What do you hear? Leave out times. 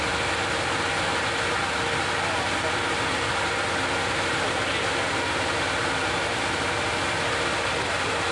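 Steady hum and rumble of a stopped passenger train idling at a station platform, constant in level, with faint voices in the background.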